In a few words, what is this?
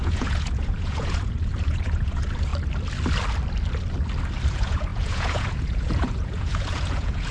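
kayak on water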